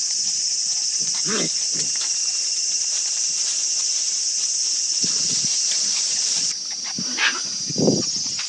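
A steady, high-pitched insect chorus, over which a few short sounds from playing puppies come and go, the loudest near the end.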